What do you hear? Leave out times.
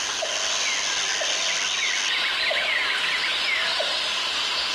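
Busy chorus of many overlapping chirping and whistled bird calls.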